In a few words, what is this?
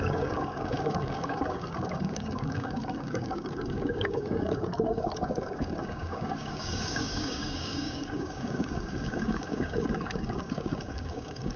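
scuba regulator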